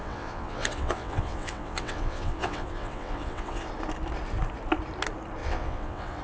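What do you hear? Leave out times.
Mountain bike rolling along a dirt trail.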